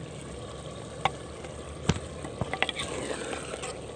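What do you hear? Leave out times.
Steel spoon stirring thick frying dal mash in a clay pot, scraping and clicking against the pot's sides, over a steady low sizzle.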